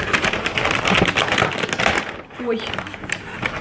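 Brown paper takeaway bag rustling and crinkling as it is handled and opened, a dense crackle for about two seconds that then dies down.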